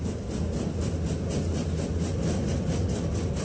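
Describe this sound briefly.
Interior running noise of a KTM-5 (71-605A) tram: low rumble of steel wheels on the rails and the DK-259 traction motors, growing steadily louder as the car gathers speed.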